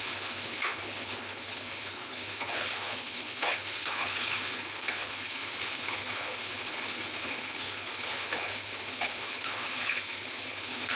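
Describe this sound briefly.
Onion, tomato and green chilli masala sizzling in a frying pan, the base for an omelette, while a metal spatula stirs and scrapes it, knocking sharply against the pan now and then.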